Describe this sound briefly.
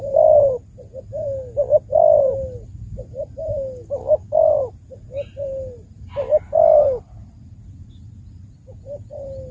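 Spotted dove cooing.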